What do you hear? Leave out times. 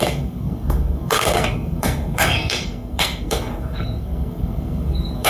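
Irregular clicks and knocks of a spoon against a plastic container and glass mixing bowls as thick whipped ice-cream mixture is scooped and spread into layers, over a low steady hum.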